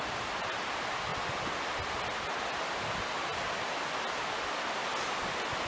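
A stream swollen and churning after rain, its running water making a steady, even hiss.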